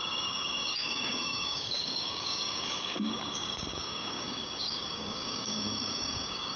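Steady insect chorus of several high, unbroken trilling pitches, with a few faint clicks.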